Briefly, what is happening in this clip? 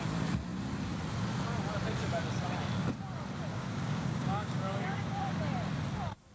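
Outdoor background of indistinct voices over a steady motor hum.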